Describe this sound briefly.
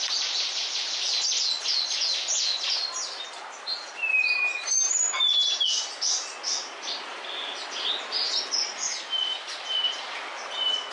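Munias (emprit kaji) chirping.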